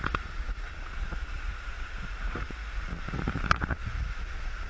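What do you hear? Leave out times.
Whitewater rapids of a river in spate rushing over rocks, a loud steady roar. Several times it is overlaid by short bouts of low buffeting on the microphone.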